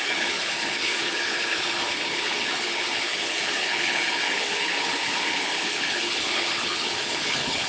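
Steady hum and whir of motor-driven machinery running, with several constant tones held throughout.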